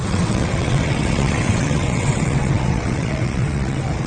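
Steady road traffic noise: a continuous low rumble of passing and idling motor vehicles.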